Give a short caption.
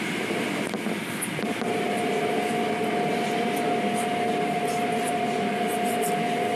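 Automatic car wash running: a steady, loud rumble and rush of the machinery as hanging soft-cloth strips sweep across a car.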